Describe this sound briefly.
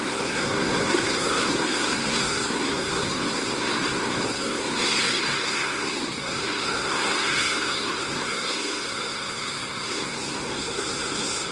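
Medical helicopter idling on the ground after landing, its turbine and rotor winding down: a loud steady noise that slowly fades.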